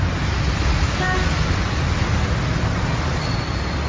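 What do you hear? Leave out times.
City street traffic: a steady rumble of passing traffic.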